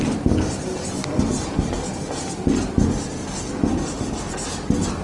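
Marker pen writing on a board in a run of short, uneven strokes and taps.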